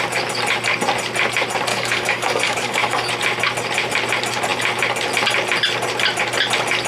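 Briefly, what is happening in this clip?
Homemade plywood pad dye machine running, its gears, belt pulley and rollers turning with a steady, dense rattle of rapid clicks.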